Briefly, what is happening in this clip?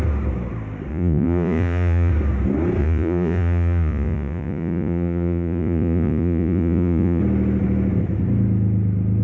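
Freshly rebuilt Nissan VG30 twin-turbo V6 in a 300ZX running.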